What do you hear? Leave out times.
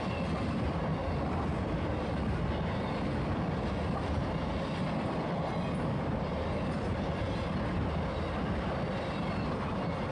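Intermodal freight train's double-stack container cars and trailer flatcars passing close by: a steady rumble of steel wheels on the rails, with light clicks over the track.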